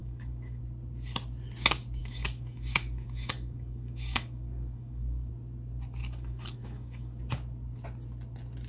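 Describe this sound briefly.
Trading cards being handled and flicked.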